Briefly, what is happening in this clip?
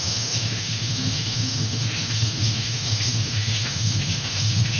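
Kitchen sink tap running in a steady rush as hands are washed under it.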